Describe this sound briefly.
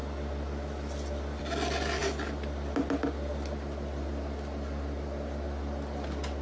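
Cardboard of a large collectible-figure box being handled and slid across a table.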